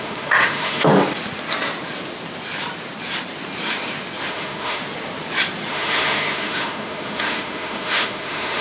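A small paintbrush dry-brushing red paint onto the pine slats of a wooden crate for a patina: a soft, scratchy rubbing in uneven strokes. A couple of sharp wooden knocks between a half and one and a half seconds in as the crate is handled.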